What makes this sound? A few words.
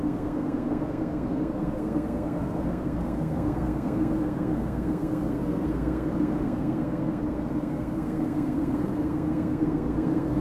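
drone music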